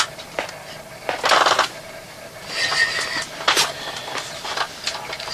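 Fishing reel on an ice rod being cranked in short spells while a large hooked catfish is played, with sharp clicks and a quick run of ticks about one and a half seconds in.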